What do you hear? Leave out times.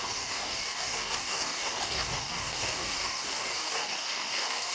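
Horses wading and trotting through shallow water, their hooves splashing steadily.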